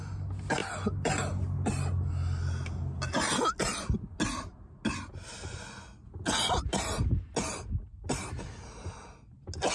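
A man coughing over and over, single coughs and short clusters of several in quick succession throughout, the coughing fit that follows a hit from a Delta-8 disposable vape.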